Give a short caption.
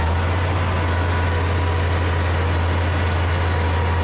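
Small crawler bulldozer's diesel engine running steadily while the machine is driven.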